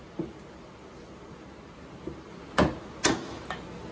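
Short, sharp knocks of a wood chisel being struck by hand as it is driven in to pry the handle off a wooden hand plane: two faint taps in the first half, then four sharper knocks in the last second and a half.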